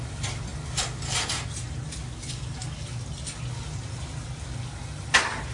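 Raw whole chickens being handled in water in a plastic basin: a few short wet splashes and drips over a steady low hum. About five seconds in there is a single sharp knock, the loudest sound.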